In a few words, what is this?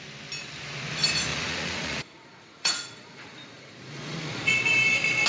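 hammer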